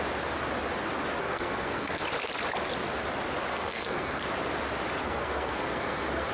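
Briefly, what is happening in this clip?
Steady outdoor noise of wind and water, with a few brief sharp sounds scattered through it.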